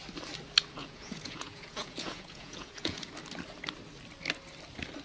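A young monkey eating boiled corn kernels from a hand: scattered small wet clicks and smacks of biting and chewing, with one sharper click about half a second in.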